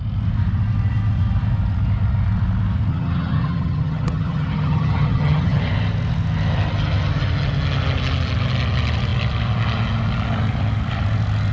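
Aircraft engines droning as two airplanes fly a low pass together, a loud steady rumble with a slight downward slide in pitch midway as they go by.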